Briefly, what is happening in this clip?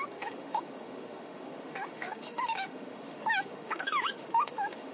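A pet animal whimpering.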